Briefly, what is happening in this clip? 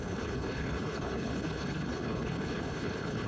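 Gas torch flame hissing steadily while heating an aluminium freezer evaporator plate to weld a puncture with aluminium rod.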